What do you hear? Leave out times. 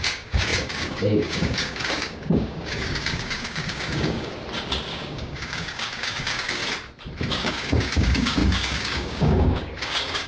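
3x3 speedcubes being turned fast by hand.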